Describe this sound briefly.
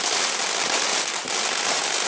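Fountain firework spraying sparks: a steady hiss with many small, rapid crackles.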